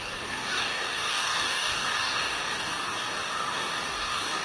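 Steady, fairly quiet wash of sea water moving in a rocky cove, with no distinct splashes.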